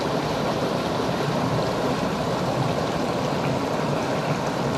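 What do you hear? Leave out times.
Mountain stream rushing over rocks and small cascades, a steady even rush of water.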